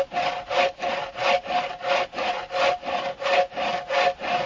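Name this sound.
hand saw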